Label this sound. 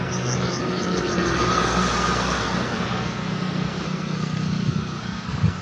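engine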